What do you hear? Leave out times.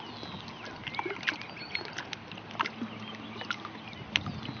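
Small waves lapping against a rocky shoreline: faint, irregular little splashes and clicks.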